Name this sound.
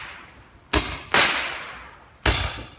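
fireworks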